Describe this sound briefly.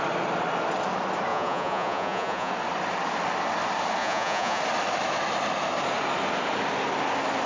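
Heavy trucks, a road train among them, and cars passing close by on a highway: diesel engine drone and loud tyre-on-road noise.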